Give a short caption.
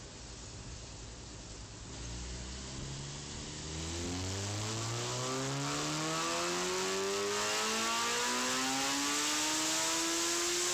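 Suzuki GSX-R inline-four sportbike engine doing a pull on a chassis dyno.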